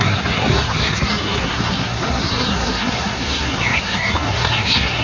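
Evaporated milk being poured into a simmering pan of chicken and pineapple: a steady hiss, with small birds chirping now and then.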